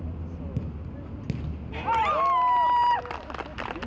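Small-sided football on artificial turf: two sharp ball kicks, then players shouting, with one loud call held for about a second.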